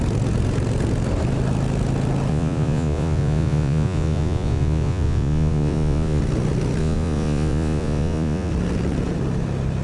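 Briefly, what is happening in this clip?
2005 Harley-Davidson Sportster 1200's air-cooled V-twin engine running under way at cruising speed, with wind rushing past.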